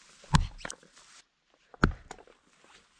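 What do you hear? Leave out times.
Axe chopping into the trunk of a standing tree.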